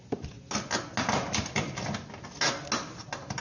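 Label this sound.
nut driver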